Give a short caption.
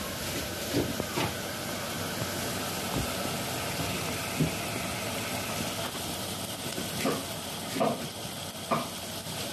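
Onion-and-spice masala sizzling steadily in hot oil in an aluminium pressure cooker on a gas stove. A few short sharp knocks from the wooden spoon stirring against the pot are scattered through it.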